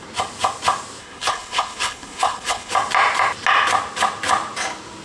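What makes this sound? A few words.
knife chopping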